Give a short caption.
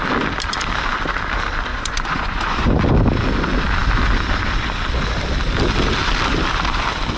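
Wind buffeting the microphone over the rumble of a mountain bike's knobby tyres rolling on hard-packed snow, with the bike rattling and clicking over bumps.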